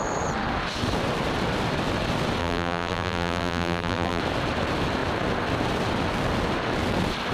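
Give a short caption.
Wind rushing over the microphone of the onboard camera on a Skyhunter RC plane in flight.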